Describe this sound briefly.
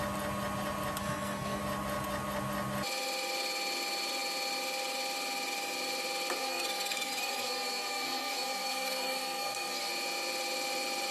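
Metal lathe running steadily with a whine of several steady tones while a carbide tool faces an aluminium plate.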